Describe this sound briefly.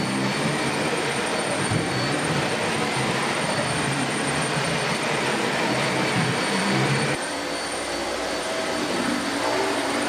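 Dyson Animal Ball 2 (UP24) upright vacuum cleaner running with its brush head pushed over carpet: a steady high-pitched motor whine over the rush of suction.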